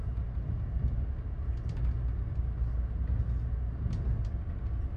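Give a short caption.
Scania N94UD OmniDekka double-decker bus on the move, heard from inside on the upper deck: a steady low engine drone with road noise and light rattles from the body and fittings.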